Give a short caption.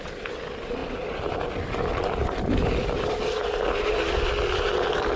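One-wheeled electric board running down a dirt trail.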